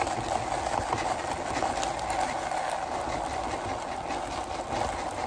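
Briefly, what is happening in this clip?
Rice Krispies cereal pouring from its box into a clear plastic container: a steady rush of dry grains landing on the plastic and on each other, with scattered small ticks.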